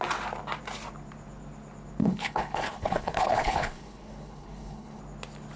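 Brown cardboard shipping insert rustling and scraping as a boxed iPhone is taken out of it, with a few light taps and clicks from the handling. The cardboard noise comes as a burst about two seconds in that lasts over a second and is the loudest part; a couple of faint ticks follow near the end.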